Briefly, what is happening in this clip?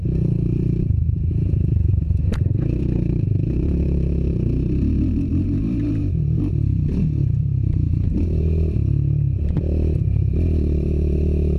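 Suzuki LT-R450 quad's single-cylinder four-stroke engine running under load, its pitch rising and falling again and again as the throttle is opened and closed, heard from the rider's seat.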